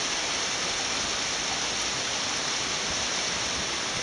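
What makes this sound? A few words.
rain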